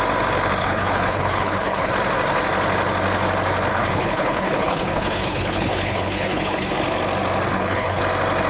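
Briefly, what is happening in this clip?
Belarus 510 tractor's diesel engine running steadily under load while driving a wheat thresher.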